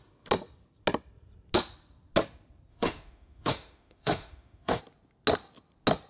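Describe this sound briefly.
Steel splitting wedges being hammered into a cedar log to split it lengthwise.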